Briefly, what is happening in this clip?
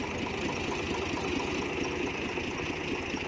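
Farm tractor's diesel engine running steadily, with a fast, even beat of its firing strokes.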